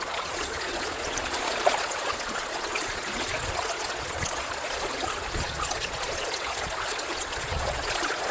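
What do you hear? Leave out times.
River water flowing steadily over a riffle, an even rushing sound, with a few brief low rumbles at the bottom of the sound.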